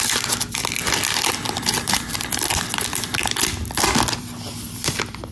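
Crinkling and crackling of plastic trading-card packaging being handled: a dense run of crackles for about four and a half seconds, the sharpest about three and a half seconds in.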